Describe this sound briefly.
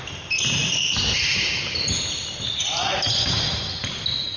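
Basketball dribbled and bouncing on a hardwood gym floor, with sneakers squeaking on the court and players' voices, all echoing in the large hall.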